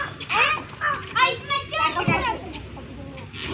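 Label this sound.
children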